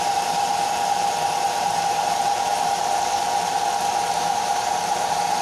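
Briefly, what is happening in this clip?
Table-top wet grinder running steadily, its stone rollers turning in the steel drum and grinding soaked idli rice into smooth batter: an even motor hum with a grinding rush over it.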